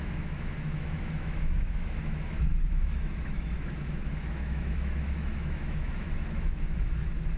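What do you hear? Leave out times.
Scania L94UB single-deck bus on the move, heard from inside the cabin.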